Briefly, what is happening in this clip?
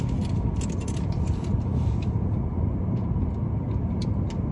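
Steady low rumble of a car idling, heard inside its cabin, with a few short sharp clicks of a small liner-lock pocket knife being opened and closed to check whether adjusting its screws has stopped the blade rubbing on the liner.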